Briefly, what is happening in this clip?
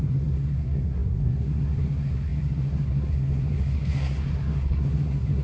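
A car's onboard air compressor for an air horn, running with a steady, rapidly pulsing low drone, heard from inside the moving car.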